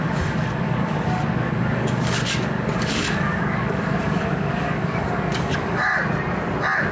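A crow cawing twice near the end, two short calls under a second apart, over a steady low background hum.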